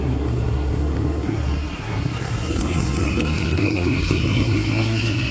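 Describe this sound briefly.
Several small pit bike engines running hard, their pitch rising and falling over and over as the riders throttle up and back off around the track.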